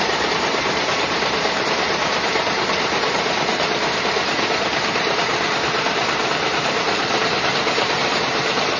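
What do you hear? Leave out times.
Wire-harness braiding machine running, its bobbin carriers circling around the braiding point in a steady, dense mechanical clatter.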